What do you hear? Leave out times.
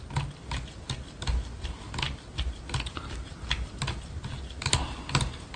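Hand screwdriver driving a long screw into a V2 airsoft gearbox shell.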